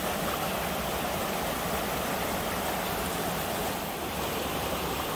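Creek water rushing steadily.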